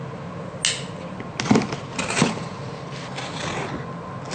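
A folding pocket knife's blade snaps open with one sharp click about a second in. Two softer knocks follow as the knife and the cardboard box are handled.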